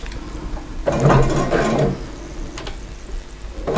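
Juki sewing machine stitching a long basting stitch through fabric in short runs: one starting about a second in and another near the end.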